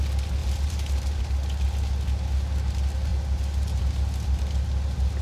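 Semi truck's diesel engine and road noise heard from inside the cab while cruising on the highway: a steady, loud, low drone.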